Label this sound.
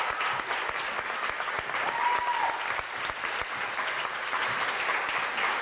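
applause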